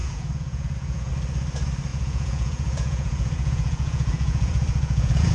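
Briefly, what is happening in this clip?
Honda Magna VF750C's V4 engine idling unevenly with a light popcorn-like popping from a misfire on one side.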